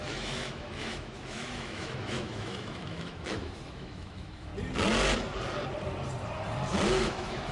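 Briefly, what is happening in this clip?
Monster truck engine revving hard in bursts on a freestyle run, over loud arena noise.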